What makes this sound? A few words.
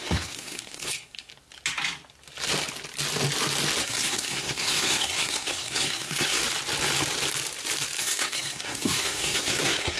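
plastic packaging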